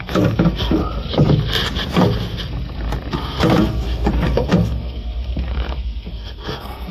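Irregular knocks, clicks and rustling of hands moving plastic corrugated wiring conduit and working among parts in a car's engine bay, over a steady low hum.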